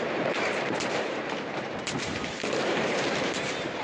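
Fireworks going off across a city: a constant crackle with many sharp pops, and one heavier boom about two and a half seconds in.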